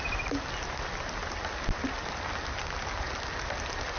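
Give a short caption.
Steady rain falling, a constant hiss with scattered sharp ticks of drops hitting surfaces close to the microphone.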